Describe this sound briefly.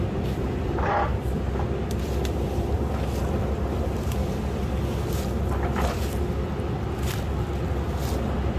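JCB backhoe loader's diesel engine running steadily under hydraulic load while the backhoe digs.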